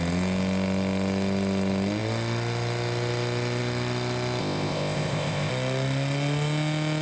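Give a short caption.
Fire pump engine idling.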